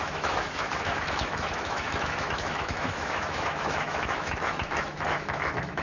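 Audience applauding, a dense patter of many hands clapping that thins out into scattered claps near the end.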